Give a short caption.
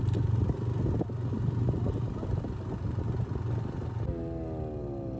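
Motorcycle engine running as the bike rides along.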